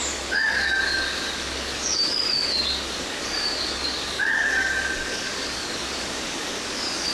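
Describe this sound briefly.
Birds calling over a steady hiss.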